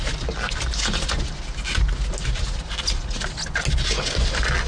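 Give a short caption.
A universal steering wheel cover being stretched and worked onto a steering wheel rim by gloved hands: irregular scraping and rubbing, with short ticks and rustles, in uneven bursts.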